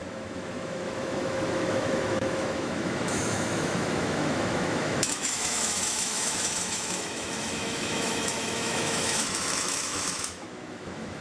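Pulsed MIG welding arc of an OTC Daihen DP400 pulse power source on a robot-held torch, welding stainless steel: a steady buzzing hiss. It grows louder about five and a half seconds in, dies down about ten and a half seconds in, and strikes up again sharply a couple of seconds later.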